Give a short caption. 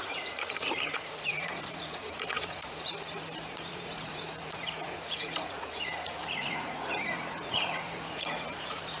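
Painter's tape being peeled off a plastic truck grille and side reflector and crumpled in the hand, making small scattered crackles and rustles. Birds chirp in the background over a faint low hum.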